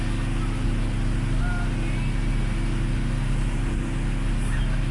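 Passenger boat's motor running steadily, a low even drone.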